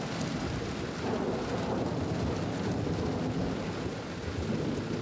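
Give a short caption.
Long rolling thunder over steady rain.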